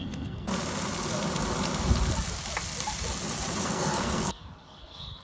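Chicken in a marinade sizzling on a grill: a steady, even sizzle that starts about half a second in and cuts off abruptly about four and a half seconds in.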